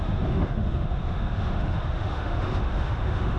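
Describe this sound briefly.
Steady rushing noise of a bicycle ride: wind rumbling on the microphone over the hum of tyres rolling on the road.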